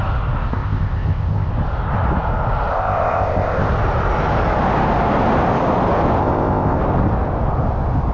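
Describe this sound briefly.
Wind and road noise from riding a bicycle along a highway, with motor vehicles going by.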